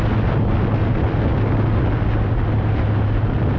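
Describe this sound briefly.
BMW K1200R Sport's inline-four engine running at steady road speed, under heavy wind rushing over the microphone.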